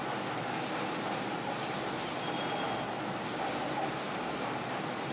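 Chalkboard duster being rubbed across a chalkboard to erase it: repeated swishing wiping strokes, roughly one a second, over a steady room hiss.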